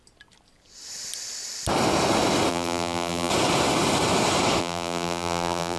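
Portable camping gas stove being lit: a soft hiss of gas as the valve opens, a click, then the burner catches about one and a half seconds in and runs with a loud, steady rushing noise.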